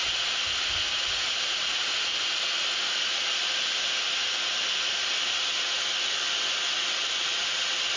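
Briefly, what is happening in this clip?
Electric angle grinder running steadily under load, its disc grinding through metal as it cuts the fuel solenoid off a Nikki carburetor. A steady motor whine sits under a loud, even grinding hiss.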